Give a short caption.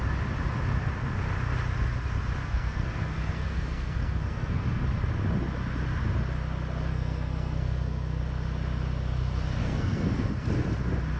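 Motorbike engine running steadily while riding, with wind rushing over the microphone.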